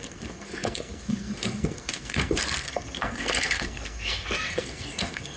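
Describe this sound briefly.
Scattered sharp knocks and scrapes of a shovel and masonry buckets being handled on a building site.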